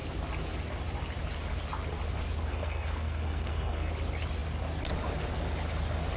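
Steady outdoor background noise, a hiss like trickling water over a low hum, with a single sharp click about four and a half seconds in.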